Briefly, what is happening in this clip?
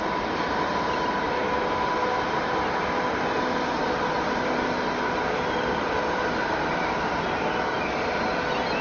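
Ro-ro passenger ferry Girolata's engines and machinery running as the ship passes close by.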